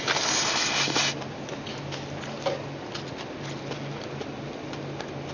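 A person slurping a strand of food into the mouth, a loud hissing slurp lasting about a second and a half, then quiet chewing with small scattered clicks.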